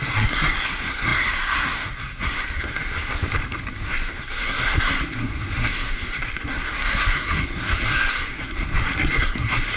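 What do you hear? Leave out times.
Skis running down a groomed slope: wind rushing over the microphone and the skis hissing and scraping on packed snow, swelling and fading with each turn.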